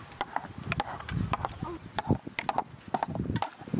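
Metal spoons tapping and scraping against metal bowls in sharp, irregular clicks several times a second, as grated papaya and watermelon are stirred with sugar into a smooth pulp.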